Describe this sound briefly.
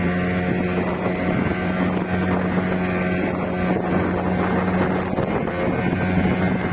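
Speedboat engine running steadily at speed, a constant drone, with wind noise on the microphone.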